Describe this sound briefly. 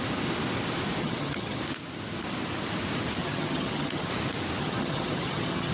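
Steady rush of a nearby waterfall, with scattered sharp clicks and pops over it.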